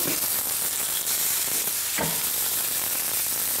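Paste-coated chicken breasts sizzling steadily on a very hot, oiled ribbed grill plate. The sizzle surges about a second in, as a second breast goes down on the plate.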